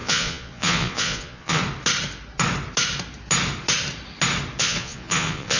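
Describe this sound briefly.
Hand hammer striking red-hot steel on a small anvil, forging the axe head. A few scattered blows come first.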